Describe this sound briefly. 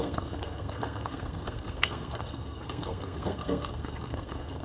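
Fish and vegetables simmering in a pan with a steady bubbling hiss, while a spatula is stirred through them, scraping and tapping against the pan a few times.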